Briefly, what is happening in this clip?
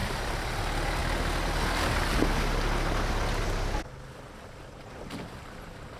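Off-road 4x4s driving through a shallow creek.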